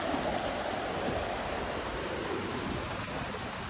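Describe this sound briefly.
Small waves washing and splashing over shoreline rocks.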